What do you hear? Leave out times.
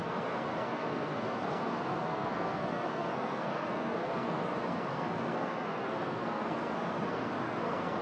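Steady rushing background noise of an underground railway station platform with a faint low hum underneath, unchanging throughout.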